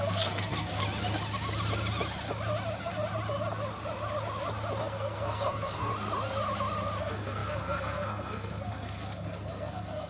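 Electric motors and geartrains of two Holmes Hobbies-powered Axial SCX10 RC crawlers whining steadily, the pitch wavering up and down as the throttle changes while they climb a dirt slope.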